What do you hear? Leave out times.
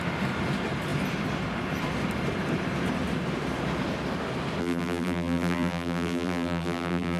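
Long electric-hauled freight train passing close by.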